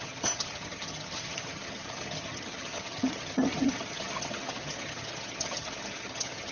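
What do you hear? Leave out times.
Rain pattering down as a steady hiss scattered with small drop ticks.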